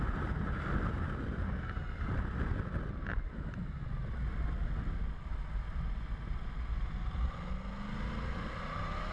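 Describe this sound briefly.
Steady wind rumble on a bike-mounted action camera's microphone while riding, with a vehicle's engine pitch rising and falling several times.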